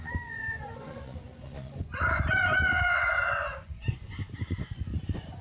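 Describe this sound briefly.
Gamecock roosters crowing.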